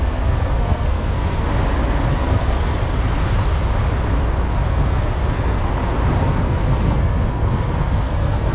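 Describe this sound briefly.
Car driving: steady engine and tyre noise with a deep rumble.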